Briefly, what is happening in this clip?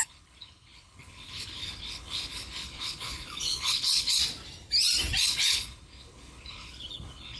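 Rubber squeaky dog-toy ball squeezed by hand in short bursts of two to four squeaks, each squeak falling in pitch.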